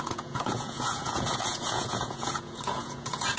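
Folded paper slips rustling against a thin plastic cup as one is drawn out and unfolded: scattered small crinkles and clicks, with a louder crinkle near the end.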